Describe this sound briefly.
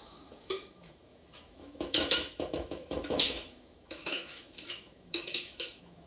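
Metal spoon scraping and clinking against the inside of a glass jar as thick, soaked ground fruit is spooned out, in a series of irregular short clinks and scrapes.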